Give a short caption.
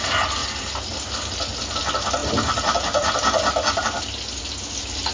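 A metal slotted spoon stirring cooked rice in an aluminium pressure cooker.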